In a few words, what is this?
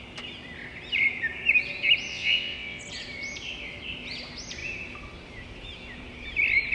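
bird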